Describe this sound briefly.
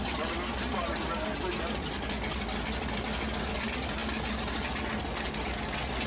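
Drag car's engine running steadily with a deep rumble, crowd voices mixed in.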